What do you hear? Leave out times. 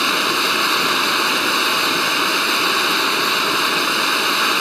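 Gas canister camping stove burner hissing steadily at full flame.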